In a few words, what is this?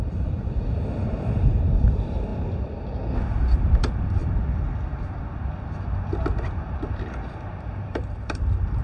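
truck engine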